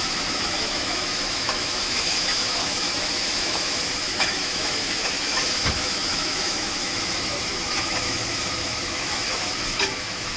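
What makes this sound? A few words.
gas burner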